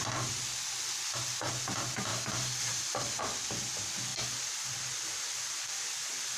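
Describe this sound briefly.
Chopped onion, garlic and tomato sizzling steadily in oil in a non-stick frying pan while a wooden spoon stirs them, knocking and scraping against the pan at irregular moments.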